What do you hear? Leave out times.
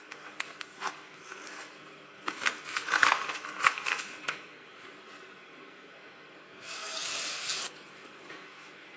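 A cleaver slicing raw chicken breast on a plastic cutting board: scattered knocks of the blade on the board, with rustling between them.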